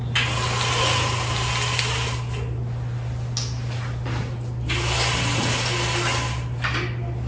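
Aluminium venetian blinds being raised by their pull cords, twice: each pull gives a rushing, hiss-like sound about two seconds long as the cord runs through the head rail and the slats gather. A steady low hum lies underneath.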